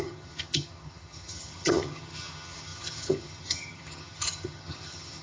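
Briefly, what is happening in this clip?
Cleaver chopping raw meat on a wooden chopping board: irregular heavy knocks.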